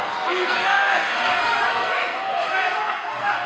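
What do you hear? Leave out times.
Many voices shouting in a gym during a basketball game, with a basketball bouncing on the hardwood floor.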